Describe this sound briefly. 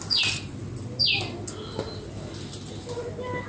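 Moringa leaves being stripped by hand from their stalks: rustling of leaves with a few sharp snaps of stems.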